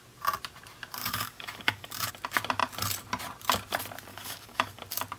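Scissors cutting through a thick leather belt, a string of irregular crunching snips as its edge is trimmed off at an angle.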